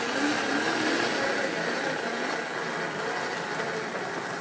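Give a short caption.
Model railway locomotive and coaches running on the track: a steady whirring of the small electric motor and rattle of wheels on rail.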